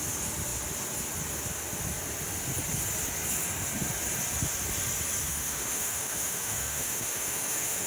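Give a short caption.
Jet airliner on the apron: a steady high-pitched whine over a low rumble.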